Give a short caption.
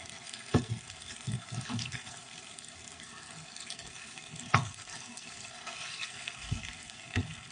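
Pancakes sizzling quietly in a non-stick multi-cup pancake pan over a gas burner.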